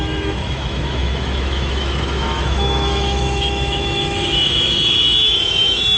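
A convoy of farm tractors driving past, their diesel engines running steadily, with a vehicle horn held for about a second near the middle.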